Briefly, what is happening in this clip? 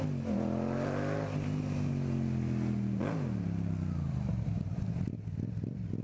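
Motorcycle engine heard from the rider's seat, climbing in pitch as it accelerates.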